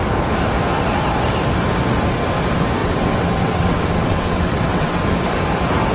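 Steady rushing hiss of an old fight-broadcast soundtrack with a faint steady whistle in it, and faint arena crowd noise beneath.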